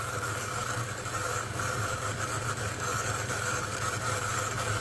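1997 Ford Mustang engine idling steadily, a smooth, even hum with no change in speed.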